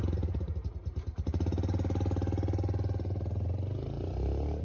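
Yamaha YBR's single-cylinder engine running at idle just after a start, a loud, rapid, even exhaust beat through an aftermarket silencer.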